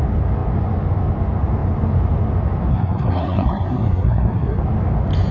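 Steady low rumble of road and engine noise inside a car cabin travelling at highway speed.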